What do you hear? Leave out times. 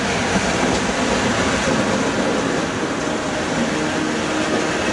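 An EU07-family electric locomotive hauling a passenger train passes close by, its wheels rumbling over the rails as the coaches roll past.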